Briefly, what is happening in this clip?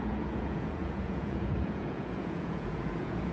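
An elevated MRT train running past on the viaduct, a steady rushing rumble of the train on its rails.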